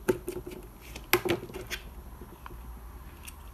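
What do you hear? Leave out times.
Small hand-work noises of 3D-printed plastic model parts being handled, tapped and clicked together, with light scratching, and a small screwdriver driving a tiny screw into the plastic seat.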